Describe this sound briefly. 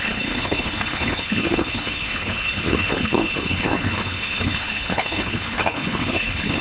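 Electric hand mixer beating eggs into cheesecake batter.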